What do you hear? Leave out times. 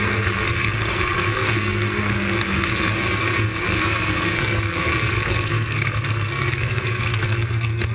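Lightning sprint car's engine heard from on board.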